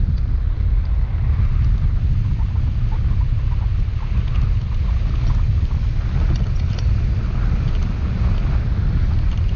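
Wind rushing over the microphone of a hang glider in flight: a loud, steady low rumble.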